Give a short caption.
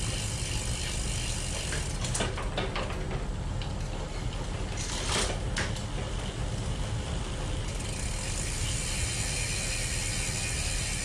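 Rear freehub of a full-suspension electric mountain bike ratcheting as the cranks or wheel are turned.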